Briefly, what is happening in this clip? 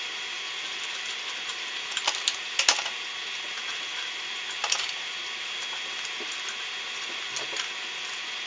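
Hand-handling of small hardware.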